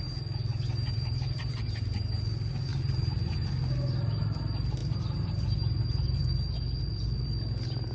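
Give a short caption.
Poodle panting.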